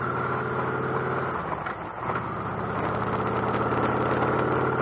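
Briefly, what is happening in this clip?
Victory Cross Roads motorcycle's big V-twin engine running under way, its pitch stepping up and down with throttle and gear changes.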